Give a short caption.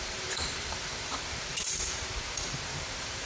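Light metallic clinks from a hand wrench and the nose-wheel parts being handled.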